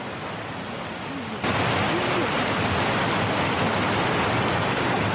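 Water pouring over a small concrete weir in a forest stream: a steady rush of falling water that jumps suddenly louder a little under one and a half seconds in.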